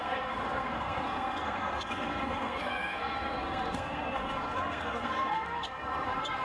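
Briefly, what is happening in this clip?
Volleyball game sound in a large, echoing hall: many overlapping voices of players and spectators, with sharp smacks of the ball being hit and scattered high squeals, typical of sneakers on the court.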